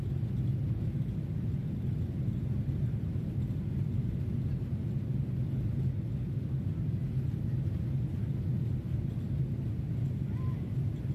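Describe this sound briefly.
Airliner cabin noise: the steady low rumble of the engines and rushing air, heard from a window seat inside the cabin.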